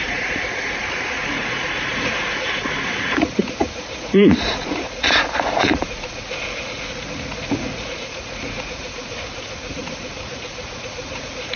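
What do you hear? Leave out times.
Butane torch lighter clicked on.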